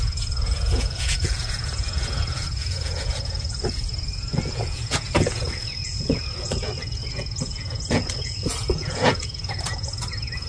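A steady high insect trill holding one pitch throughout, with scattered sharp clicks and knocks, the loudest sounds, as a wire cage trap is carried and handled.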